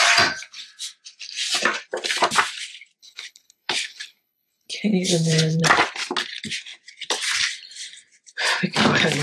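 Sheets of scrapbook paper and cardstock rustling and sliding as they are picked up, laid down and shifted on a cutting mat, in a series of short, crisp bursts. Brief wordless vocal sounds come about halfway through and again near the end.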